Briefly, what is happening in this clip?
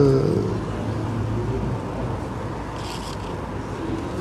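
Paper slips crinkling and rustling in short bursts as they are unfolded and handled, a few times.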